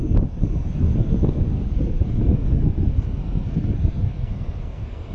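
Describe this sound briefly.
Finnish VR double-decker intercity train rolling slowly past along the platform with a steady low rumble.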